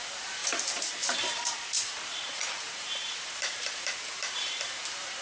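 Metal spoon tapping and clinking against a ceramic plate and spice tin while spooning out ground spice: a series of irregular sharp clicks, some with a short ring.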